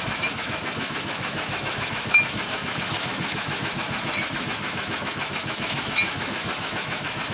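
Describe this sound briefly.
The fishing boat's small deck-mounted engine running steadily.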